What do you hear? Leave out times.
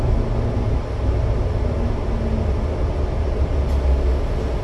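Steady low rumble of a car's engine and tyres, heard from inside the moving car.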